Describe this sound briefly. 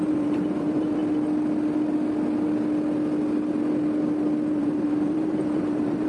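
JCB backhoe loader's diesel engine running steadily at high revs as the machine drives up a dirt track.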